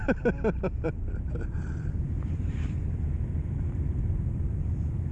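A fishing boat's engine running steadily, a low rumble, with a quick run of about seven short falling chirps in the first second.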